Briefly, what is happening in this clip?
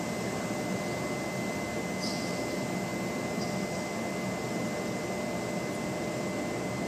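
E200-class electric locomotive standing at a station platform, its on-board equipment humming steadily with a thin high whine.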